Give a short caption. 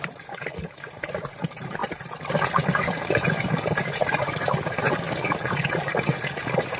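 Spring water gushing steadily from a metal pipe and splashing onto the rocks below.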